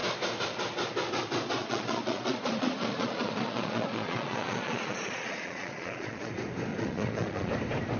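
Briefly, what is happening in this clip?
Steam locomotive sounding two blasts on its whistle.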